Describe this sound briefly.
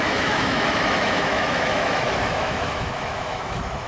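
ET22 six-axle electric locomotive passing light engine.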